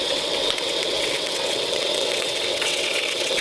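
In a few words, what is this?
frying food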